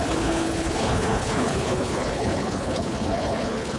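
Escalator running: a steady mechanical rumble blended with the hum of a busy shopping mall, with a few faint short tones, likely distant voices, drifting over it.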